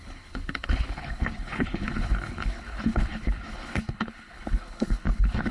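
Wind rushing over an action camera's microphone during a tandem paraglider flight. From about half a second in, irregular thumps and sharp knocks come from the camera and its pole mount being moved and turned.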